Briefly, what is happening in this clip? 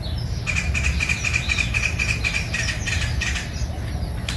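Small birds chirping over and over.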